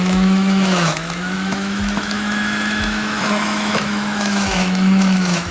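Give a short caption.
Yalli Sun electric juicer motor running steadily as carrots are pushed through it, with crunching as they are ground.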